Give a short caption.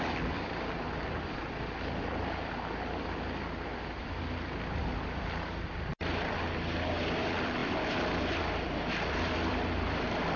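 Steady, loud drone of a helicopter's turbine engine and rotor.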